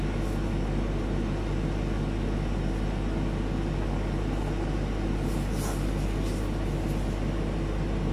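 Steady low hum of background noise, with a few faint clicks about five and a half seconds in.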